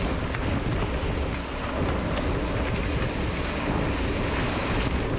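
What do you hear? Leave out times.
Wind rumbling loudly and steadily on the microphone of a camera mounted on a mountain bike ridden fast along a dirt forest trail, with the bike rattling over the ground and a few sharp knocks from bumps.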